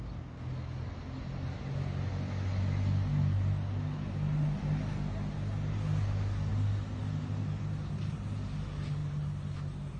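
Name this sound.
vehicle engine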